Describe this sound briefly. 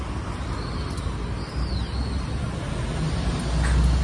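Steady city traffic noise.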